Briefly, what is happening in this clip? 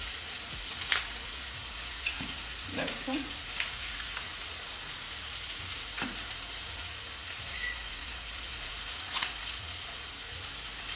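Scissors snipping through flower stems, a few sharp cuts spread out, over a steady sizzle-like hiss.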